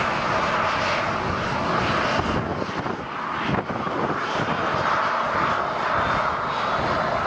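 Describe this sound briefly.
Ryanair Boeing 737's jet engines running with a steady rush as it taxis.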